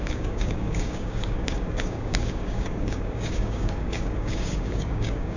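A tarot deck being shuffled by hand: a continuous run of quick, irregular card clicks and flicks.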